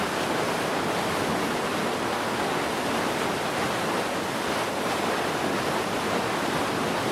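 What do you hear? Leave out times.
Steady, unbroken rush of a stream running high in spate after heavy rain.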